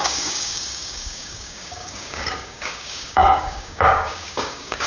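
Pancake sizzling softly in a non-stick frying pan just after being flipped, fading over the first second or so. A little past halfway, two sharp knocks about half a second apart.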